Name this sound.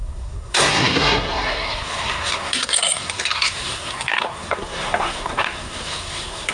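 rifle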